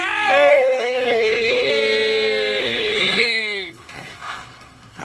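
Several men shouting a long, drawn-out "heyyy" together, the pitch sliding slowly down, breaking off about three and a half seconds in; fainter, broken vocal sounds follow.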